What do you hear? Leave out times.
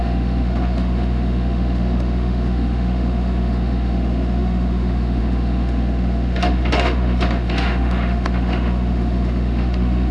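Bobcat E32 compact excavator's diesel engine running steadily as the boom, arm and bucket are worked hydraulically.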